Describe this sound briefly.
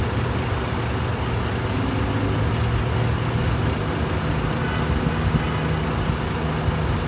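Steady freeway traffic noise.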